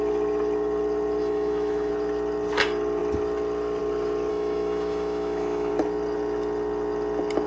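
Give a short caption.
De'Longhi Nespresso Lattissima Plus espresso machine's vibration pump running steadily as it brews a Lungo shot through a capsule: a kind of loud, even hum, with the coffee streaming into a glass cup.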